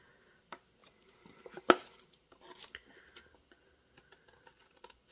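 Scissors trimming the edge of a paper envelope: a few faint snips and paper rustles, with one sharper click about one and a half seconds in.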